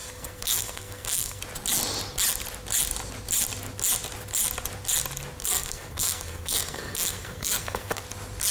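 A ratchet spanner worked back and forth, clicking in short runs of about two strokes a second, as a nylock nut is wound onto a track rod end.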